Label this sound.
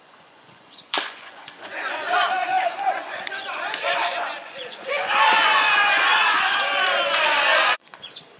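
ballplayers shouting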